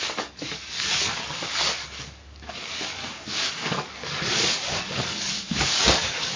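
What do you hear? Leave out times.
White tissue paper rustling and crinkling in a series of irregular swishes as a handbag is handled and unwrapped from it.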